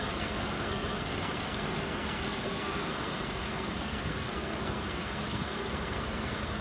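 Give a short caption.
2015 Chevrolet Tahoe's 5.3-litre V8 idling steadily, exhaust steaming in the cold.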